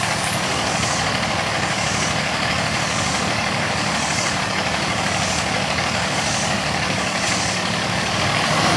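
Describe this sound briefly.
Freightliner M2 recycling truck's diesel engine idling steadily.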